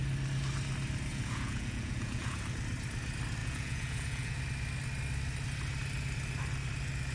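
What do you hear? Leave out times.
Engines idling.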